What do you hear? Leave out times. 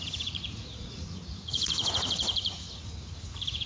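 Outdoor background of wild animal calls.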